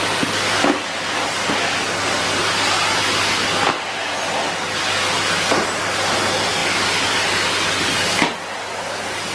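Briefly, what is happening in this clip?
Numatic Henry cylinder vacuum cleaner running with a steady rushing motor and suction sound.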